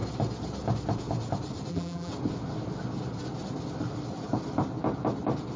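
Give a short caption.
Hand dry-sanding of a paint run in automotive clearcoat with 1200-grit paper on a small Tolecut sanding block: a steady scratchy rubbing of paper on paint, with a few spells of short, quick back-and-forth strokes.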